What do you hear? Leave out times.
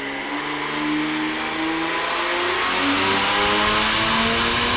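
Kia Stinger's twin-turbocharged 3.3-litre V6 in a pull on a chassis dyno, running on the lowest wastegate-spring boost.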